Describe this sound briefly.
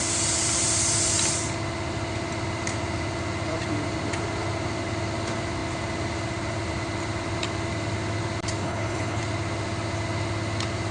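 Steady machine hum from workshop machinery.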